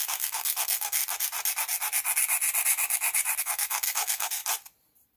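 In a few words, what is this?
file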